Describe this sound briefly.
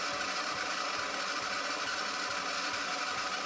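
1968 Suzy Homemaker toy washing machine running steadily on a wash cycle: its small battery-powered motor spinning the gears that drive the agitator.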